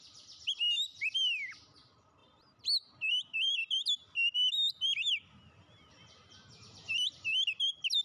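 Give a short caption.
Oriental magpie-robin (kacer) singing loudly, in bursts of fast, varied whistled notes that slide up and down in pitch.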